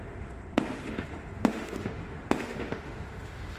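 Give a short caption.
Aerial fireworks going off: a steady run of sharp bangs from bursting shells, with long stretches of dense crackling from crackling stars in between.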